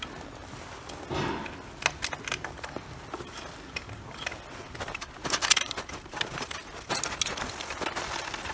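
Light clicks, taps and scrapes of a metal front sprocket cover being handled and fitted against a motorcycle's engine casing, with a busier cluster of clicks in the middle of the stretch.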